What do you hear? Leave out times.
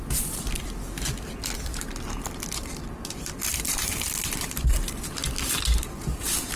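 Foil trading card pack wrappers rustling and crinkling as they are handled and opened.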